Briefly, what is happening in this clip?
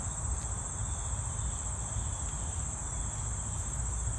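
Insects trilling in one steady, unbroken high-pitched drone, with a fainter repeating chirp lower down, over a low steady rumble.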